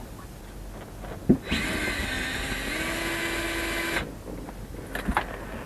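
Cordless drill running for about two and a half seconds, its motor pitch rising and then holding steady. There is a knock just before it starts and a few light knocks after it stops.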